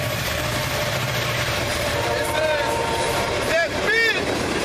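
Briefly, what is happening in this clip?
A train passing close by sounds its horn.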